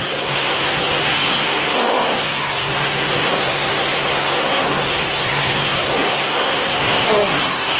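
Pressure washer jet hissing steadily as it sprays water onto a fiberglass boat seat, rinsing off grime, with the washer's pump motor humming steadily beneath.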